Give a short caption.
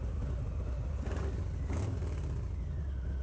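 2020 Harley-Davidson Low Rider S's Milwaukee-Eight 114 V-twin idling steadily through a Red Thunder 2-into-1 exhaust.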